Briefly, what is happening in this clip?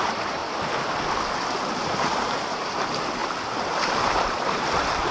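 Fast, shallow mountain creek rushing over rocks close to the microphone, with splashing as someone wades through it.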